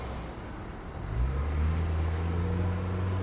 Berlin: Vermessungspunkt Friedelstraße / Maybachufer - Klangvermessung Kreuzkölln ::: 27.11.2010 ::: 13:43
Berlin, Germany, 27 November 2010